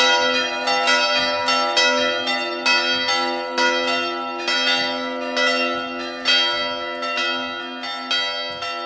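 Church bells ringing, a new stroke about once a second, the ringing tones overlapping and hanging on between strokes; the sound gradually gets quieter.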